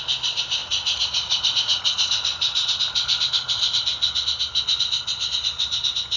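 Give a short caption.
A Roundhouse Davenport live-steam garden-railway locomotive chuffing as it runs, a rapid, even beat of exhaust puffs with a steady hiss.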